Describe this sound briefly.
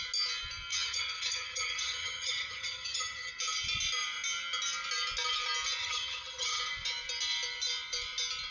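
Many cowbells on grazing cows clanging unevenly and overlapping, the bells ringing at several different pitches.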